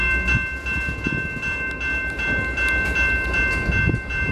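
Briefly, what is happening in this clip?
Canadian Pacific autorack freight cars rolling past.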